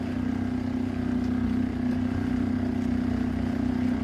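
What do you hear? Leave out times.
Small outboard motor running at a steady speed, a constant pitched hum.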